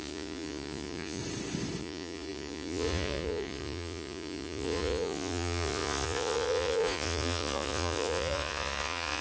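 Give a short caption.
Car engine idling as it warms up.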